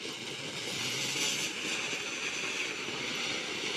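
Anar (flowerpot fountain firework) burning: a steady hissing rush of sparks that grows louder over the first second and then holds. This is the fountain stage of a 2-in-1 cracker that has an anar and a bomb in one.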